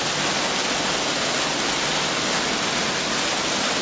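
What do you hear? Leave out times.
Thick stream of water pouring from a large hose and splashing into a concrete sewer chamber: a loud, steady rushing noise.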